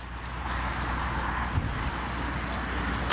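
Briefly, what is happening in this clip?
Road traffic noise: a steady low engine hum.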